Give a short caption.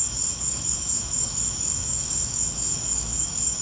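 Crickets chirping in a steady, dense chorus, a high-pitched pulsing that repeats evenly without a break.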